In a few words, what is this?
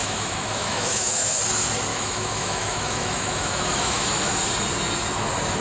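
spray gun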